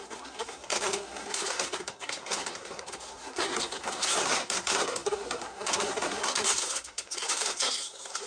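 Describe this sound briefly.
Twin-shaft shredder's cutter discs chewing up a plastic printer: a continuous, dense clatter of cracking plastic and snapping metal.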